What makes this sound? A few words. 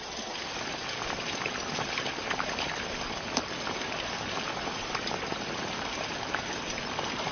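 fly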